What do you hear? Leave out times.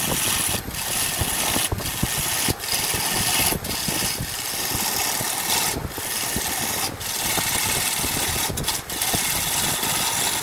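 Turning tool cutting into a spinning glued-up wooden cylinder on a wood lathe: a steady shaving, scraping noise, broken now and then by brief gaps where the tool lifts off the wood.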